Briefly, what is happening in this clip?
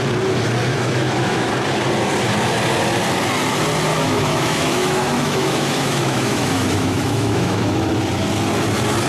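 A pack of dirt-track sport modified race cars' V8 engines running hard at racing speed, a loud, continuous engine sound that swells and eases slightly as the cars circle the oval.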